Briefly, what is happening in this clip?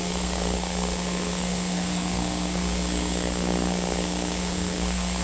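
Steady electrical mains hum with a stack of overtones and a faint high steady whine, unchanging throughout; nothing else is heard.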